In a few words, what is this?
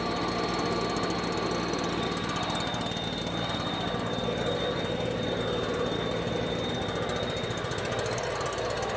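backpack blower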